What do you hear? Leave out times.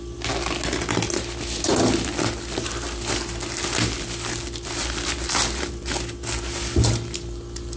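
Plastic courier mailer bag crinkling and tearing in irregular crackles as it is cut open with a utility knife and handled.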